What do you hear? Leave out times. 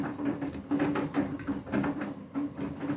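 Beko WTK104121W front-loading washing machine's drum tumbling a wet load in rinse water. The motor hums steadily while the clothes slosh and splash against the glass.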